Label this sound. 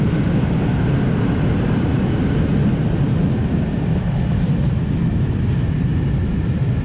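freight train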